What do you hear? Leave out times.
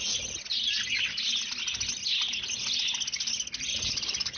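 A flock of budgerigars chirping and chattering continuously, many high-pitched chirps overlapping with no break.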